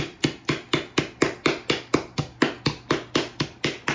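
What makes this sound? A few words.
bottle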